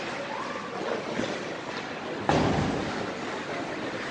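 Hockey rink ambience during play: a steady wash of skate, arena and crowd noise. A sudden knock comes about halfway through, after which a low rumble continues.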